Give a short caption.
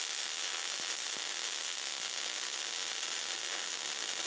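MIG welding arc on butted steel plate, a steady crackle with many fine snaps, the welder set at 19 volts and 200 inches per minute wire feed.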